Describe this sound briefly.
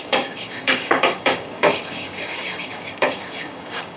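Chalk writing on a blackboard: a run of short scratching strokes and sharp taps, irregularly spaced.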